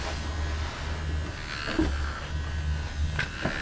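Scruff-a-Luvs Cutie Cuts toy clippers buzzing faintly as they shave a plush pup's fur, in short uneven stretches, with a couple of light clicks.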